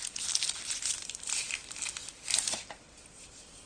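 Thin plastic wrapper crinkling as it is pulled off a small boxed gadget, with one louder rustle near the end; it stops about three seconds in.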